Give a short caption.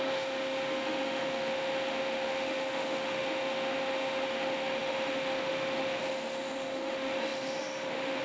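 Jeep engine running at a steady raised idle of about 1200 RPM with the hood open, an even whooshing whir with a constant hum, while air is being burped from the cooling system through a funnel.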